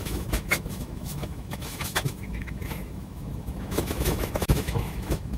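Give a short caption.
Cotton T-shirts rustling and brushing as one is pulled off over the head and another pulled on: faint, scattered swishes of fabric.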